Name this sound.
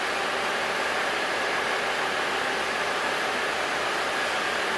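machine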